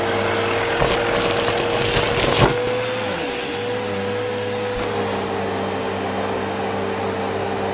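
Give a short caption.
Vacuum cleaner running steadily through a hose wand, its motor humming at an even pitch. Several times, bursts of crackling rattle come as grit and small debris are sucked up the hose.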